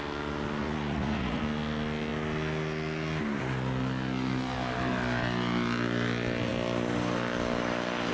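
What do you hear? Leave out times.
Airbus A330-200 twin-engine jet airliner on final approach to landing.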